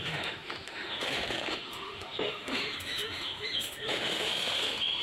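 Small birds chirping steadily in the background, with a few sharp crackles and a rustle as dry cow dung is handled and crumbled.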